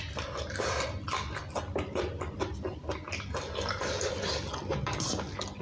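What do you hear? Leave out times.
Close-up eating sounds: wet chewing and lip smacking of curry and rice, with the squelch of fingers mixing rice and curry on a steel plate.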